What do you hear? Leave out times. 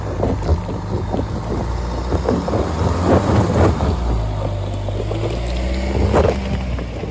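2021 Land Rover Defender 110 crawling down a rocky track.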